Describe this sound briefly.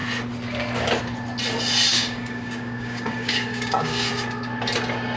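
Spatula stirring a sticky mix of Rice Krispies cereal, crushed Oreos and marshmallows in a large pan, with irregular scrapes and knocks against the pan. A steady low hum runs underneath.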